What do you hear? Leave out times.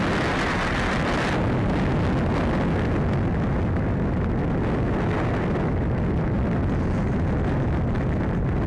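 Airflow rushing over the onboard camera's microphone on a gliding RC sailplane in flight: a loud, steady rush of wind noise that swells and eases now and then.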